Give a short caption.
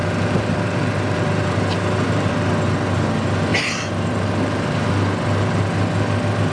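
Gator utility vehicle's small engine running steadily as it drives.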